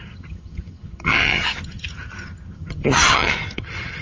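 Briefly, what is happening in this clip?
A man breathing hard.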